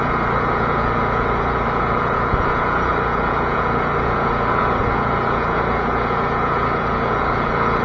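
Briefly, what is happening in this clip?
Garden tractor engine running at a steady speed, its pitch holding even throughout.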